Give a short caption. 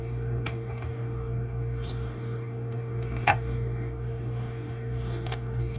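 Steady low hum of the egg incubator.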